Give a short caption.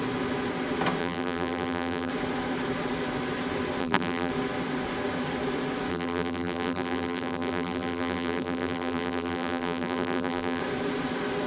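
A steady machine hum with a low drone and several overtones, like a running fan or motor.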